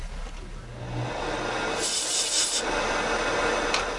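Steel carving instrument scraping over amalgam in a tooth: a rough, scratchy rubbing, louder and brighter for just under a second about two seconds in.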